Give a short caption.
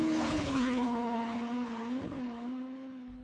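A car engine held at high revs, its pitch wavering slightly up and down.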